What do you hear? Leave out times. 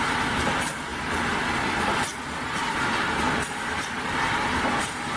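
Automatic round-bottle labeling machine and its slat conveyor running.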